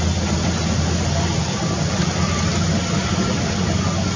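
A large engine running steadily, with an even low hum over a noisy hiss.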